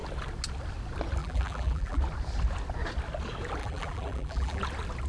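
Wind rumbling on the microphone, with scattered light splashes and small knocks and one sharp click under half a second in.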